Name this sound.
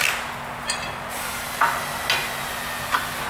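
impact driver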